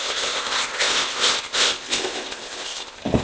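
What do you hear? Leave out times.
Packing material crinkling and rustling as a pair of shoes is unwrapped from its shoebox.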